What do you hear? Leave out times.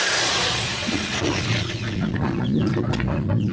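Chickens clucking on and off.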